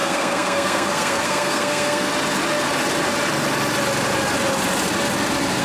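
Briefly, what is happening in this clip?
Engines of tracked farm machines running steadily as they drive past on the road: a red rubber-tracked crawler carrier.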